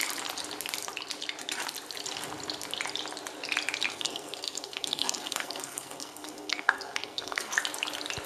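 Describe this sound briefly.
A spoon stirring sugar syrup at the boil in a metal pan, knocking against the pan several times.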